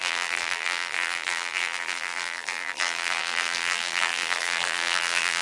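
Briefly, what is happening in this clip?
A congregation applauding steadily.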